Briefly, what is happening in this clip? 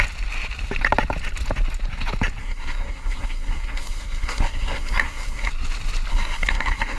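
Mountain bike rattling and knocking irregularly as it rolls fast down a rocky dirt trail, over a steady low wind rumble on the microphone.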